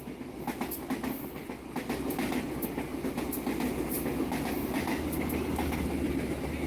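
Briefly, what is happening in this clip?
Lodaya passenger train running straight through the station without stopping. Its carriage wheels clack over the rail joints and points in a long irregular run, over a steady low rumble.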